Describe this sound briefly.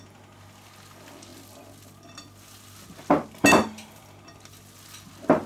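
Bare hands kneading raw minced beef with egg and onion in a glass bowl: soft wet squelching and crackling, broken by a few sharp knocks.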